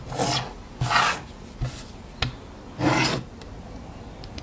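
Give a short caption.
A motor-driven buffing wheel runs steadily while a small lighter part is pressed against it and rubbed.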